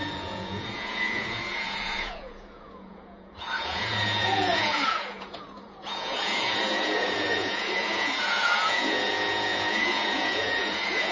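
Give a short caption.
Cordless stick vacuum cleaner running on sofa upholstery with a steady high whine.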